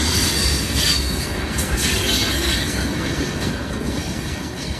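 Freight train's open-top hopper cars rolling past, a low rumble of wheels on rail with brief high-pitched wheel squeals in the first couple of seconds. The sound fades gradually as the last cars go by.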